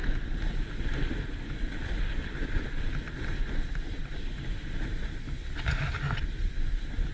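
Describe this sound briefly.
Wind buffeting an action camera's microphone over a snowboard sliding and carving on snow, with a low rumble and a hiss that swells and fades through the turns.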